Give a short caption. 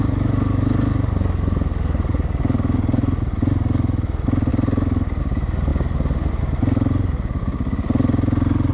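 Single-cylinder dual-sport motorcycle engine running steadily while being ridden, its note holding fairly even with small changes.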